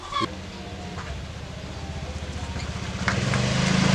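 Small motor scooter engine running as the scooter rides closer, growing steadily louder.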